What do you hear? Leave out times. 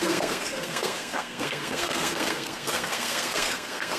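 Rustling and scuffing of heavy protective suits and gear as people move about a small room, with scattered sharp knocks and clicks.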